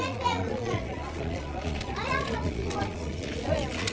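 Indistinct voices talking, a child's voice among them, with no distinct sound besides.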